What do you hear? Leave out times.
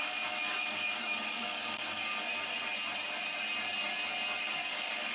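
Electric meat grinder running steadily as it grinds tofu, its motor giving a steady high whine over a grinding hiss.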